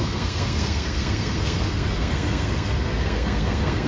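Freight train cars, tank cars and then an autorack, rolling past close by: a steady rumble of steel wheels on the rails.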